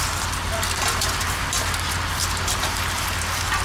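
Several dogs eating from steel bowls: faint, scattered clicks and ticks of chewing, licking and bowls knocking, with one sharper click a little before halfway.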